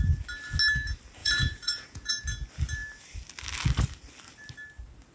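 Dog whining: a run of short, high-pitched whimpers, several a second, over a low uneven rumble, with a brief rough burst just before the end.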